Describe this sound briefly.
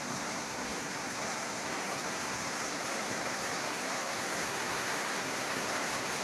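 Fast, turbulent water rushing along a narrow concrete irrigation channel, a loud steady rush.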